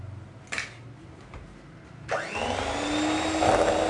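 A single sharp tap just before a second in, then about two seconds in an electric hand mixer switches on, its motor whining up to speed and then running steadily as the beaters whip an egg into creamed butter and sugar.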